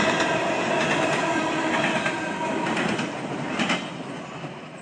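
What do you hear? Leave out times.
Empty coal hopper cars rolling past: steel wheels clatter over the rail joints in a dense, steady racket.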